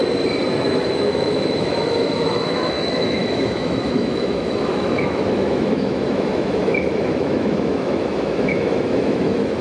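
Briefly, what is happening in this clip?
Electric multiple unit of the Stadler FLIRT type moving through a station: a steady rumble of wheels on rail and running gear.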